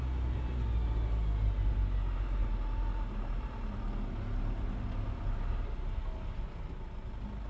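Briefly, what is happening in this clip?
Truck engine running while the truck drives along a rough dirt road, heard from inside the cab, with a few sharp knocks from the bumpy ride.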